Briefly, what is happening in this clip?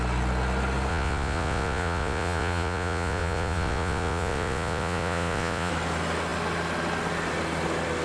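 Diesel engines of a bulldozer and dump truck running steadily.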